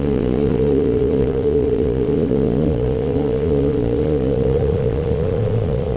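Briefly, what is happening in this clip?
Jet boat's 6.2-litre V8 running steadily at low revs.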